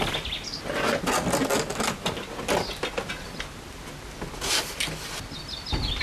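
Cardboard shipping box being handled: flaps rustling, knocks and a scrape of cardboard, and bumps as a carbon bicycle wheel is lifted out, the loudest knock right at the start. A small bird twitters briefly at the start and again near the end.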